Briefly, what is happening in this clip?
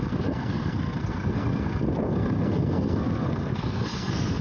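Volvo truck's diesel engine running as the tractor unit and its two trailers move slowly past.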